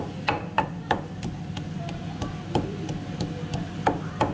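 Wooden pestle pounding garlic cloves in a wooden mortar, a steady run of sharp knocks about three a second.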